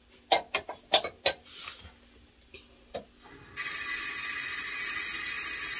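A few sharp clicks and knocks, then a steady hiss that starts suddenly near the end, runs for about two and a half seconds and cuts off abruptly.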